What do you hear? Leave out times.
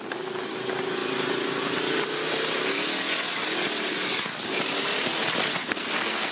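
Twin-turbo sand truck's engine running hard under load, its pitch wavering as the throttle comes on and off. The turbochargers' high whistle rises and falls several times over the engine and the rush of wind and tyres, heard from inside the cab.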